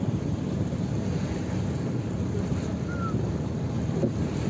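Steady low rumble of wind and sea on the microphone aboard an outrigger fishing boat, with a short faint high chirp about three seconds in and a single sharp knock near the end.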